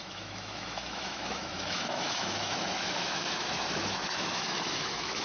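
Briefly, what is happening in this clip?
A Land Rover Discovery creeping through mud and puddles.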